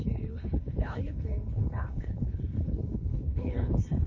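A woman talking to the camera while wind buffets the microphone with a steady low rumble.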